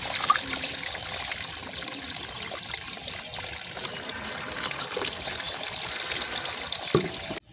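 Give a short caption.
Cold water poured in a steady stream onto boiled moringa flowers in a perforated steel colander, cooling the flowers after boiling.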